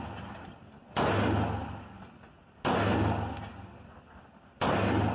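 Three single shots from a Glock 44 .22 LR pistol, fired slowly and evenly about one and a half to two seconds apart. Each crack echoes and dies away over about a second in the enclosed shooting booth.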